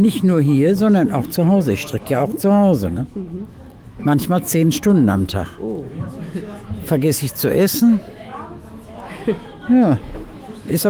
Slavi talks with Lilo (78) … "this is my ideal place to be, almost like home… I enjoy to knit here… I enjoy being among the young mums and children.."
the recording was produced during a three weeks media training for women in a series of events at African Tide during the annual celebration of International Women’s Day.